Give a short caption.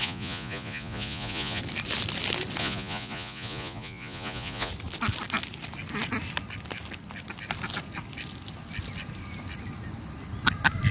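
Domestic duck quacking.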